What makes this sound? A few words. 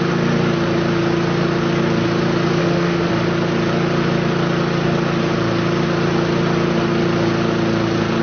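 lawnmower engine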